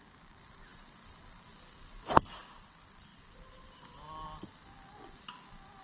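Golf driver striking a ball off the tee: one sharp strike about two and a half seconds in, with a brief ringing after it.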